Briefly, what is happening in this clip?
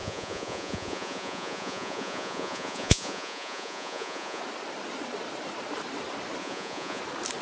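Steady rush of stream water, broken by a few sharp clicks or knocks.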